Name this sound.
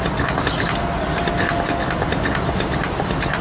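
ticking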